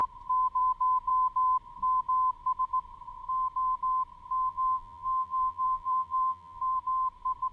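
Morse code (CW) signal demodulated by a software-defined radio in CW mode: a tone of about 1 kHz keyed on and off in dots and dashes, over faint receiver hiss. The tone holds a steady pitch with no retuning.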